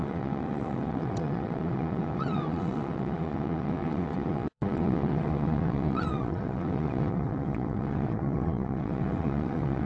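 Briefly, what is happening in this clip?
Harbour tugs' diesel engines running steadily: a low rumble with a steady hum. Gulls give short falling calls now and then above it.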